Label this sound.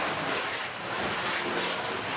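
water spray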